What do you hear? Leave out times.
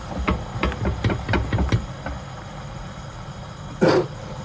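Scattered clicks and knocks of kitchen utensils and cookware being handled during cooking, over a steady background hiss.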